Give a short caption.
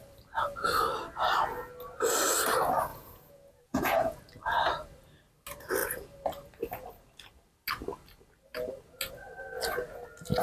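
Eating sounds: a metal spoon clinking and scraping on a plate of rice and noodle soup, with chewing and breathing in irregular bursts.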